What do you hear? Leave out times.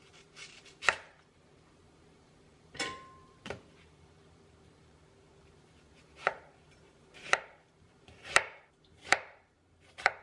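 Chef's knife cutting an onion on a wooden cutting board.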